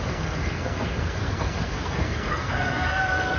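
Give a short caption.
A rooster crowing faintly.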